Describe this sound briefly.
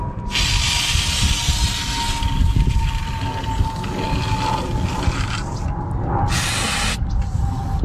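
Aerosol can of PB Blaster penetrating oil hissing out through its straw onto a rusted brake drum and axle hub, soaking the seized brakes.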